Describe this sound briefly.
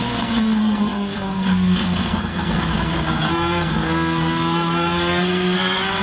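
Race car engine running hard at high revs, heard from inside the cockpit.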